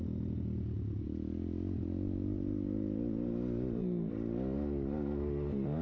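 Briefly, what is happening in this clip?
Thumpstar 140cc pit bike's single-cylinder four-stroke engine being ridden hard, revving up and falling back over and over as the throttle is opened and shut around a dirt track.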